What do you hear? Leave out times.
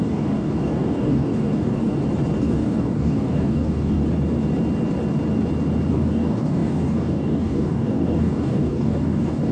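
Steady cabin roar inside an Embraer ERJ-145XR regional jet descending toward landing: rushing airflow and the drone of its two rear-mounted Rolls-Royce AE 3007 turbofans, with a faint steady whine on top.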